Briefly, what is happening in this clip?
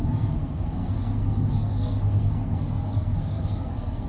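Steady low hum of distant city traffic.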